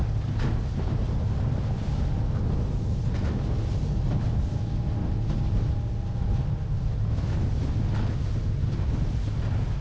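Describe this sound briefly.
Suzuki 50 hp four-stroke outboard running steadily with the boat under way, under heavy wind buffeting on the microphone. The chop slaps against the hull a few times.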